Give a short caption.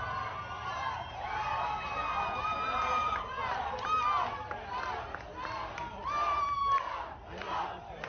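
Packed indoor crowd cheering, shouting and screaming.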